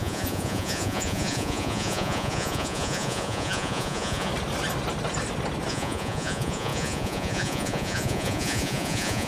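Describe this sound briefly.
Tractor running a Wühlmaus potato harvester through its PTO shaft: a steady mechanical hum with the harvester's workings rattling and clattering.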